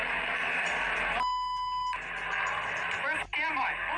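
A steady, high censor bleep about one and a half seconds in, lasting under a second, with the original audio cut out beneath it; around it, noisy body-camera audio with a man's voice near the end.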